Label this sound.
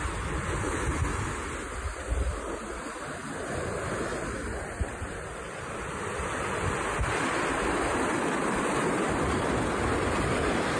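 ocean waves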